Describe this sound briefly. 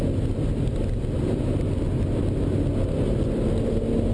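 Porsche 911 Carrera S flat-six engine under load, heard from inside the cabin at track speed over steady road and wind noise.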